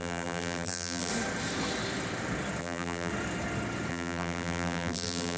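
Scania truck's diesel engine running at low speed as the truck is manoeuvred into line, with two short hisses of released air from the air brakes, about half a second in and again near the end.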